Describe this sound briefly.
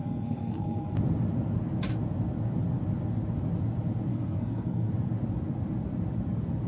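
Steady cabin noise inside a Boeing 777-300ER, the rush of its GE90 engines and the air.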